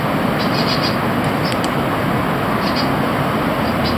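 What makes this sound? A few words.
ambience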